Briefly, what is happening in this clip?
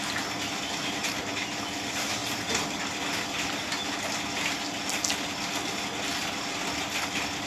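Eating by hand.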